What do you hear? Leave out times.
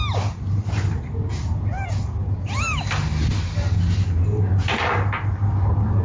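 Cat mewing.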